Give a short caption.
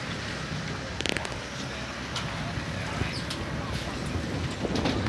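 Wind buffeting the microphone over water lapping and splashing beside a boat, with a low steady hum underneath and people's voices in the background.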